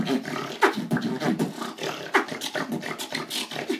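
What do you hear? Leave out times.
Solo human beatboxing: a fast, dense run of mouth-made percussion (kicks, snares and clicks) with pitched vocal tones woven through.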